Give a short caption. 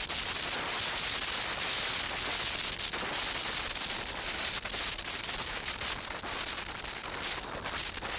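Loud, steady wind buffeting the microphone with the rumble of a kite buggy's wheels rolling over a sand and shingle beach.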